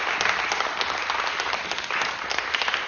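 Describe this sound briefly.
Audience applauding steadily after a performance.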